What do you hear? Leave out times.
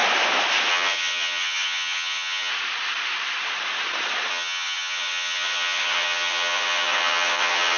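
A freight train's autorack cars rolling past, with the steady rushing noise of steel wheels on the rails.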